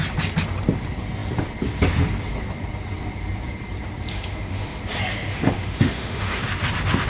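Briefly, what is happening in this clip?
Small hand scrub brush scrubbing a snowmobile seat cover lathered with degreaser foam: a steady, rapid scratchy rubbing of bristles on the wet seat cover.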